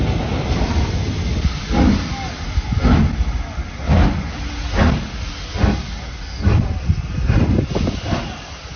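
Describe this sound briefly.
BR Standard Class 9F 2-10-0 steam locomotive hissing steam from its cylinder drain cocks.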